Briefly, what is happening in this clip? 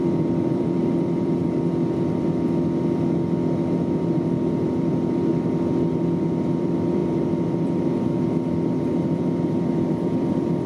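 Boeing 777-200 jet engine and airflow noise inside the passenger cabin in flight: a loud, steady drone with constant low hums and a thin higher tone, unchanging throughout.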